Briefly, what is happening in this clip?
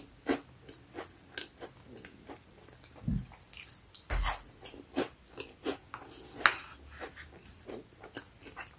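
Chocolate-coated crispy crackers being bitten and chewed close to the microphone: a run of irregular sharp crunches, some much louder than others.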